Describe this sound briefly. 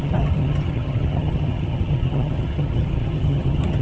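Passenger train running, heard from inside the carriage: a steady low rumble.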